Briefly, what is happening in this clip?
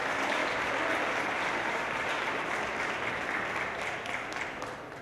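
Audience applauding.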